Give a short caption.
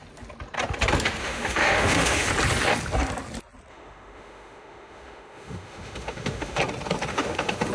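Mountain bikes riding rough, loose trail: tyres crunch and skid over dirt and rock, with sharp clacks and rattles from the bikes. It comes in three passes.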